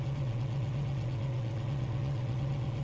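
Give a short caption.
Car engine idling steadily, run so the freshly welded exhaust pipe can be checked for leaking weld spots.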